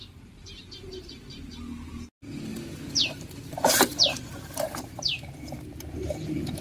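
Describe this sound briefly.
Wild birds calling outdoors: a short trill early on.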